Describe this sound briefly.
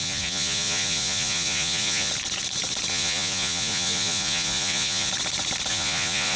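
Stuart Turner No. 10V single-cylinder vertical model steam engine running on live steam, with a loud steady hiss of steam.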